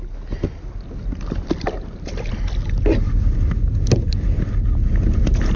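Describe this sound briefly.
Wind rumbling on the microphone over water lapping at a kayak hull, with scattered knocks and splashes as a hooked mulloway (jewfish) is landed with a lip grip.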